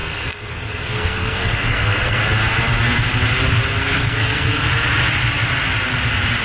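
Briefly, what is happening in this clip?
Racing kart engine under way.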